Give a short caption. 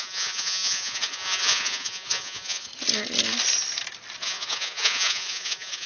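Clear plastic cover film on a diamond painting canvas crinkling and crackling as hands lift it and peel it back from the canvas's sticky poured-glue surface.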